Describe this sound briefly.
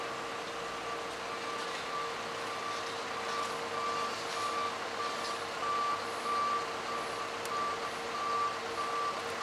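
A warning beeper sounding at an even, rapid rhythm over the steady running of a truck engine driving a truck-mounted loader crane, with a steady hum underneath.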